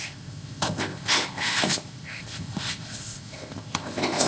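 Cardboard box being handled, with its flaps rubbing and scraping in irregular bursts as the welding machine is drawn out of it.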